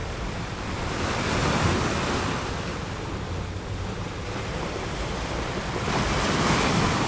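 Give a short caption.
Ocean surf washing onto a shore.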